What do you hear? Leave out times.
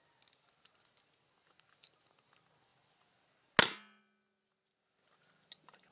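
Light rustling and small clicks of footsteps through dry leaves and palm fronds.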